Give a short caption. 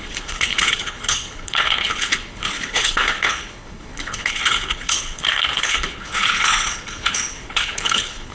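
Dillon SL900 progressive shotshell reloading press being cycled by hand.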